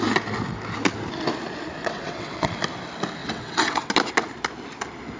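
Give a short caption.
Skateboard wheels rolling on asphalt, broken by a series of sharp clacks as the wooden deck and tail pop and slap down onto the pavement during flatground trick attempts.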